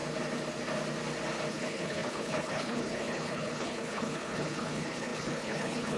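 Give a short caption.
SEM Model 2-SSD solid-state disintegrator running with its shredder and filtration system together, a loud, steady mechanical hum, as cell phones fed into the cutting chamber are ground into small particles.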